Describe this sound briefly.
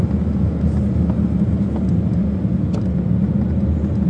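Steady low rumble of a road vehicle moving slowly in city traffic, heard from on board.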